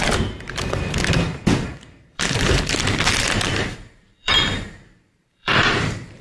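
Kitchen handling noises as cornflour is taken out: repeated rustling and crinkling of a packet, broken by a few sharp knocks.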